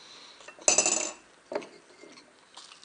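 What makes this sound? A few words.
chocolate bar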